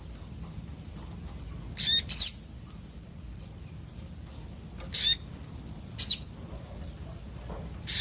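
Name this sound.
sunbird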